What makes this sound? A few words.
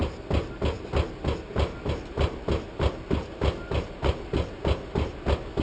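treadmill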